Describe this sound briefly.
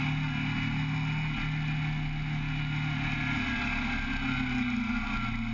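Motorcycle engine running while riding, its note slowly falling in pitch over the stretch.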